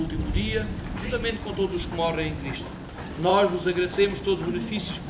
cemetery, Castelo de Santiago do Cacém, Portugal - all saints day, celebration
at Castelo de Santiago do Cacém, Portugal, christian ritual most probably related to All Saints day, lots of wind on the castl (Sony PCM D50, DPA4060)